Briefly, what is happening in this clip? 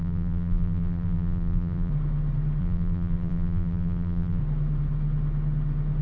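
Diesel engine of a NefAZ 5299 city bus idling steadily while the bus stands, heard from inside the passenger cabin. The low hum is even.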